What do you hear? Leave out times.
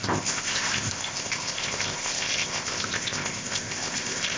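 Breaded shrimp deep-frying in hot oil in a skillet: a steady sizzle dotted with crackles and pops.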